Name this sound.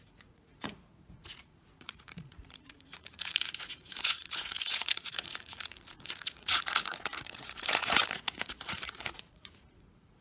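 booster pack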